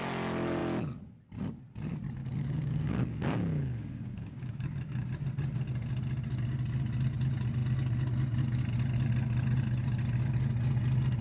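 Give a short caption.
Hot rod's engine revving up hard and back down during a burnout, with tyre-spin noise while the revs are high.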